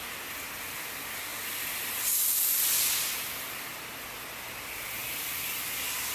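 A thin stream of dark granular material pouring into a bowl, a steady grainy hiss that surges louder and brighter for about a second, about two seconds in.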